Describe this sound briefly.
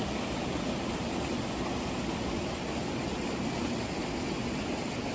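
Mountain stream rushing steadily over rocks and spilling through a small rapid into a pool.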